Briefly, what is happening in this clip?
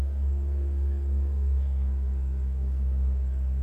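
Opel Tigra's engine idling steadily while the car stands still, heard from inside the cabin as a deep, even hum.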